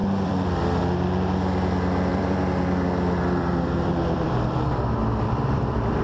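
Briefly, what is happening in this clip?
Airboat engine and aircraft-style propeller running at speed, loud and continuous, its pitch swelling and dipping with the throttle a few times.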